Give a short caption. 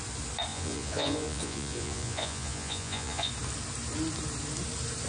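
Onions frying in hot oil with chillies and capsicum in a pan, a steady sizzle while being stirred.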